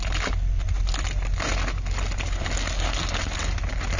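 A thin printed plastic bag crinkling in irregular bursts as hands untie its knot and handle it.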